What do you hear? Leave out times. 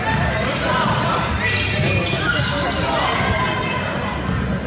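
A basketball bouncing on the court, with players and spectators calling out, all echoing in a large gym.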